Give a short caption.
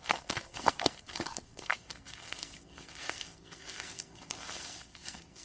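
Soil being dug and scooped by hand.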